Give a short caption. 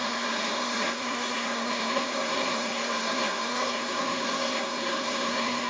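Air compressor of a compressed-air siren running steadily, with a constant hum of fixed pitches and no rise or fall.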